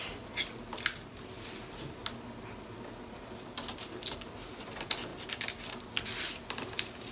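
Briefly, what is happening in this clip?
Hands and a bone folder working patterned cardstock.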